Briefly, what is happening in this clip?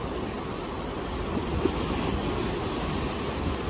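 Ocean waves breaking and washing in continuously.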